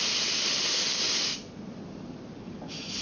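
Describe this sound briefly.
Compressed air hissing from a hand-held nozzle, blowing the levitating superconductor train around its magnetic track.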